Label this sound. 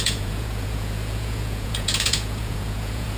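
ratchet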